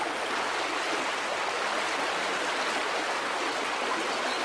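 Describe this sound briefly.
Shallow stream running fast over stones and gravel, a steady, even rushing and babbling of water.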